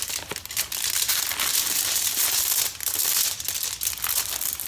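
Paper and foil wrapping crinkling and rustling under hands as gauze dressing is handled around a foot: a continuous stream of small, quick crackles.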